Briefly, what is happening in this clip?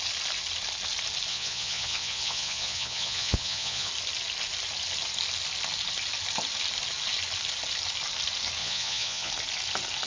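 Strips of ginger frying in hot oil in a wok, a steady sizzle, with a few light knocks of a wooden spatula stirring them.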